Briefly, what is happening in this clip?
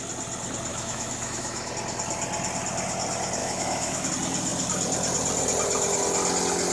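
Threshing machine running steadily as straw is fed into it: a constant mechanical hum and whirr with a high whine.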